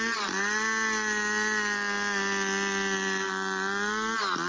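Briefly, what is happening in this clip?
Stihl two-stroke chainsaw running at full throttle while ripping lengthwise through a log in a freehand milling cut.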